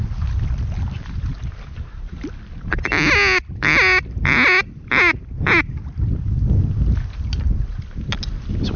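A mallard-hen-style quack series: five loud quacks starting about three seconds in, each shorter than the one before.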